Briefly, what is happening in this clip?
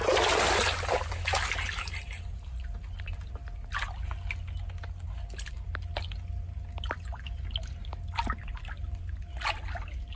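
Shallow muddy water trickling and sloshing as a person wades and works through it, with several louder splashes.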